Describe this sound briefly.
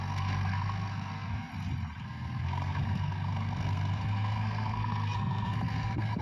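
JCB 3DX backhoe loader's diesel engine running as the machine works.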